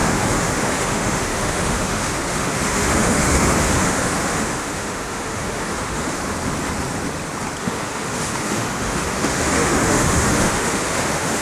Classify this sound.
Soundscapes > Nature